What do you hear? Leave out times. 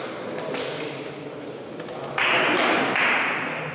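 Scattered sharp taps and thuds of table tennis play echoing in a sports hall.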